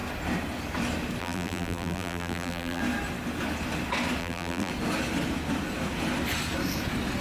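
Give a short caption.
Pakistan Railways diesel locomotive and passenger coaches arriving slowly at a station platform. The engine runs with a steady low hum while the wheels click over rail joints as the coaches roll past.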